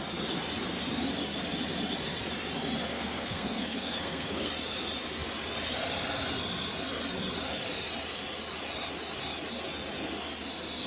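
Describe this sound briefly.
Karcher K3 Power Control electric pressure washer running, its high-pressure water jet spraying steadily into a car's wheel arch and onto the tyre to blast off mud: a continuous loud hiss.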